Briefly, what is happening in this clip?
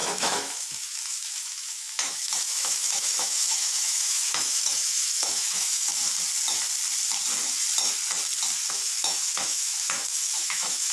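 Chopped onions hitting hot tempering oil in an aluminium kadai, breaking into a loud sizzle at once. The frying hiss carries on while a steel spoon stirs and scrapes the onions around the pan.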